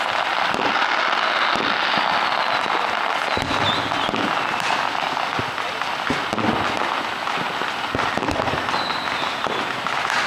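Fireworks going off across a neighbourhood: a continuous dense crackle with many sharp bangs at irregular moments, and a thin falling whistle twice.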